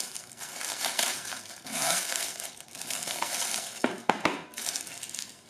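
Clear plastic wrapping film crinkling as it is pulled off a plastic storage case, with a few sharp clicks about three and a half seconds in.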